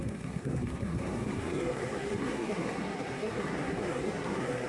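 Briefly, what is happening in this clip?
Tractor engine running under load as it pulls a field roller.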